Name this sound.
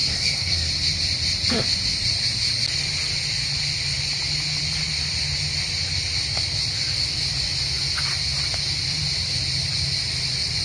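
insects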